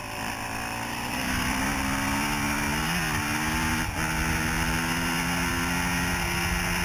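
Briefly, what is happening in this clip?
Yamaha YZ426F single-cylinder four-stroke dirt bike engine under way.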